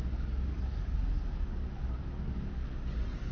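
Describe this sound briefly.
Road traffic noise.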